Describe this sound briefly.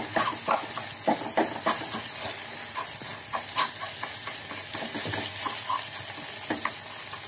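Goat brain frying in hot oil in a steel pan, sizzling steadily, while a steel ladle stirs and breaks it up, clinking and scraping against the pan in several bunches of quick strokes.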